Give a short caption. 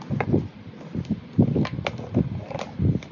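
Handling of a glossy paper leaflet and a cardboard box: rustling and scraping of paper with a series of short, light taps and clicks.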